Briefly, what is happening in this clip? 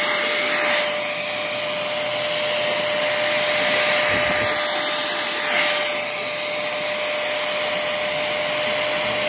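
HiHHY H-611 stick vacuum running without a break, a steady motor whine over a rushing airflow hiss, as its nozzle is worked over a fabric couch cushion sucking up white powder. The sound swells and dips a little as the nozzle moves across and presses into the fabric.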